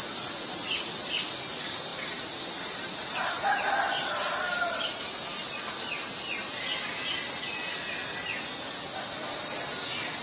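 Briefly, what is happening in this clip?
A steady, high-pitched insect drone.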